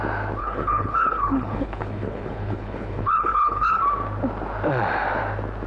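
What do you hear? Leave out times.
A high, wavering whistled tune in three short phrases, each ending in a little trill, over a steady low electrical hum from the old film soundtrack.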